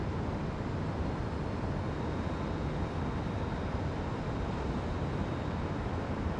Kadaň, Czech Republic - Nástup mine - Grinding plant
Where the raw coal lumps are ground to a uniform 6cm size before being stored or transported by rail to the power station. We were told that much of the coal produced here is of high quality and is exported.